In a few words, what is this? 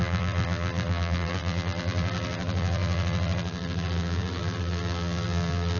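engine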